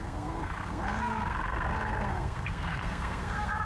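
Seabirds calling: three drawn-out calls about a second apart, each rising and then falling in pitch.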